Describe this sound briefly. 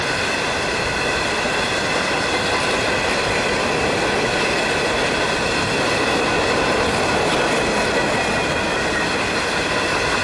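A freight train of empty flatcars rolling past at close range: a steady rumble and clatter of wheels on rail, with a steady high ringing of several pitches over it, as of wheel squeal.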